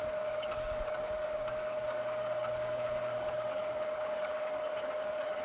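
Bridgeport EZ Trak DX CNC mill's X-axis servo driving the table in manual jog mode: a steady mechanical whine, with a lower hum for about three seconds while the table travels.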